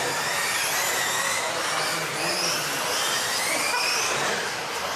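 Electric RC off-road buggies racing round an indoor track: high motor whines rising and falling in pitch over a steady rush of tyre and drivetrain noise, echoing in the hall, with an occasional sharp knock.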